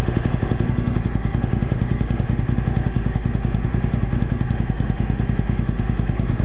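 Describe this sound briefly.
2001 Suzuki SV650S 90-degree V-twin with a Laser Duo-Tech titanium slip-on exhaust, standing still.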